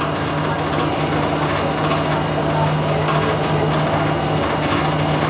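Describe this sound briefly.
Steady low hum with a background hiss of room noise, no voice.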